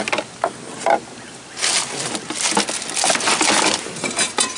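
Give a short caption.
Water lapping and splashing against a small boat's hull in irregular bursts, with no engine running.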